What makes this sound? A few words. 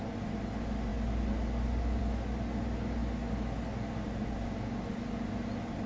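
mechanical hum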